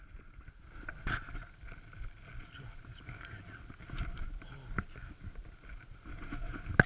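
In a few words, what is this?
footsteps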